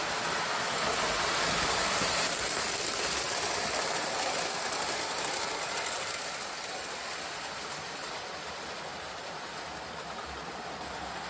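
O scale model train running past on the layout track, its wheels and motor giving a steady rumble and clatter on the rails. It is loudest in the first half and then eases off as it moves away.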